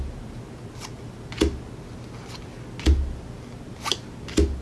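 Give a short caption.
Board-game cards laid down one at a time onto a stack of cards on a cutting mat.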